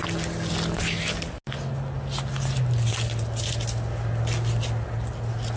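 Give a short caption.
Built-in blower fan of a Christmas yard inflatable humming steadily as it fills the collapsed nylon figure, with crinkling and rustling of the fabric.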